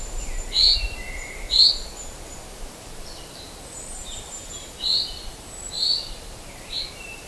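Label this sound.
songbird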